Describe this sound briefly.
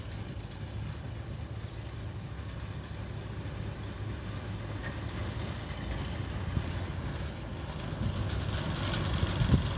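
Small diesel shunting locomotive's engine running as the locomotive moves slowly along the track, growing steadily louder as it comes closer.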